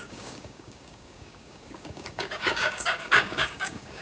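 Dog panting: quiet at first, then a quick run of short breaths in the second half.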